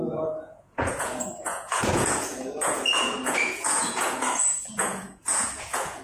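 A table tennis rally: the celluloid ball clicking off the bats and the table, about two or three sharp clicks a second, starting about a second in. One bat is faced with Pluto medium-pimple rubber.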